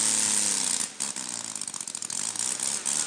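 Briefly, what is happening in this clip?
Kolm 150cc inline three-cylinder model-aircraft engine turning a propeller on its first run. It idles, runs unevenly with short throttle blips.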